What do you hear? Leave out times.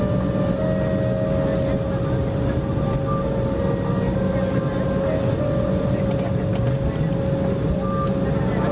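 Jet airliner's engines running at taxi power, heard from inside the cabin after landing: a steady wash of noise with several steady whining tones over it.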